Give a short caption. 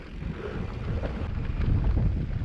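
Mountain bike rolling downhill on a dry dirt trail: tyres running over loose dirt and the bike rattling over bumps, with wind buffeting the camera microphone.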